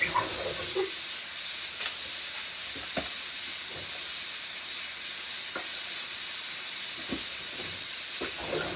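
Steady high hiss with a few faint, scattered knocks and clinks of someone handling things in a kitchen.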